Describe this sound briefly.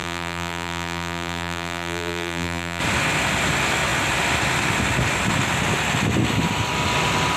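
A large truck's engine running steadily close by, under a continuous rushing noise.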